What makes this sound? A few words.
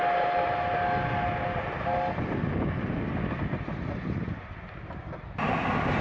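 steam whistle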